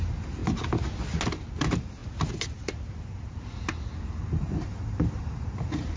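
Handling noise: a string of sharp clicks and knocks as the camera and a handheld work light are moved about under a car, over a steady low hum.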